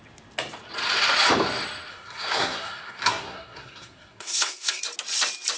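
Drop-test tower testing a retired semi-static rope: the steel test mass is released and rushes down between its guide columns, starting suddenly about half a second in and dying away. A second, shorter drop follows about two seconds later, and a quick series of clicks and rattles comes near the end.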